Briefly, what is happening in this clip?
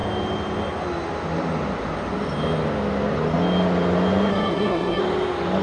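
Loaded Mack dump truck's diesel engine pulling uphill, its pitch dropping and climbing again several times as it changes gear.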